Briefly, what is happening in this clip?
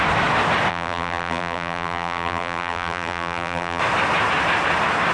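Loaded coal hopper cars of a freight train rolling on the rails.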